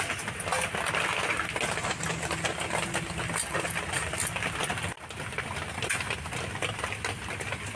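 Crab shells being cut and broken apart by hand on a bonti, a curved upright kitchen blade: scattered sharp clicks and crunches over a faint low hum.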